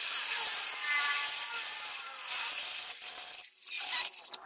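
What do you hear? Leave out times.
Small metal lathe running as it turns a brass part, with a steady high whine from the machine.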